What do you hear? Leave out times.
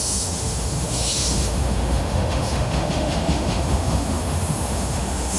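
Freight train cars rolling past close by, tank cars giving way to autoracks, with a steady rumble and clatter of wheels over the rails. A high-pitched wheel squeal rises and falls away in several stretches.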